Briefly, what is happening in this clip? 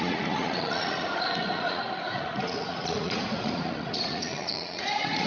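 Basketball being dribbled on a hardwood gym floor during a game, with players', coaches' and spectators' voices carrying through the echoing gym.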